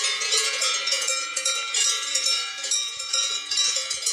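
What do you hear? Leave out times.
Cowbells clanking in an irregular, overlapping jangle of several pitched bells.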